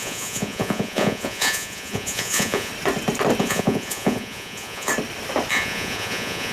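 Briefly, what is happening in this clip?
Stainless steel mixing bowl clanking and knocking as seasoned rice is mixed in it by hand, with a few sharp metallic clanks that ring briefly and softer knocks between.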